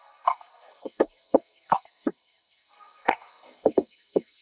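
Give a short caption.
Irregular sharp knocks and clicks of objects being handled and set down on a tabletop close by, over a faint steady high hiss.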